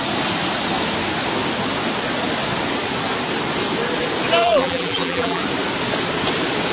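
Muddy floodwater rushing steadily across a road, a continuous loud rush of water. A person's voice calls out briefly about four and a half seconds in.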